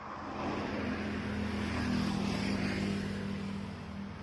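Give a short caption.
Road traffic: a bus engine fades away.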